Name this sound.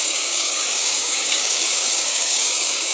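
rain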